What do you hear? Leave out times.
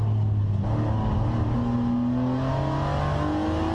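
A 2-litre BMW race car's engine heard from inside the cabin, running hard at high revs.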